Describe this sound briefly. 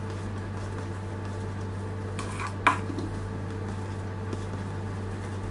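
Scattered light clinks and taps of a metal palette knife against a metal cake turntable while cream is spread.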